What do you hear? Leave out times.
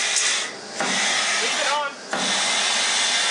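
1880 Allen portable pneumatic riveter running on compressed air while driving 3/4-inch rivets into a locomotive smokebox-to-boiler joint: a loud, steady rush of machine noise broken by a few short pauses.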